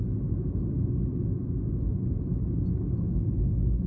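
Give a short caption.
Steady low rumble of a car's engine and tyres on the road, heard from inside the cabin while driving.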